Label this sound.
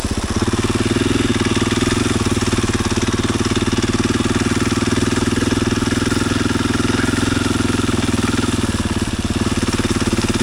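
motorcycle engine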